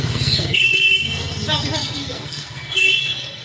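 Street traffic: a motor vehicle engine runs close by and fades away after about a second, with short horn toots about one second and three seconds in.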